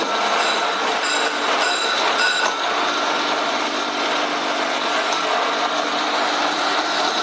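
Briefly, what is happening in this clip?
Stainless steel colloid mill running steadily, its rotor and stator grinding a thick paste: a constant rushing noise with a steady whine.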